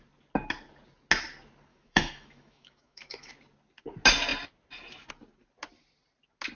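Typing on a computer keyboard, picked up by an open microphone: about a dozen sharp clicks and knocks at irregular intervals, the loudest about four seconds in.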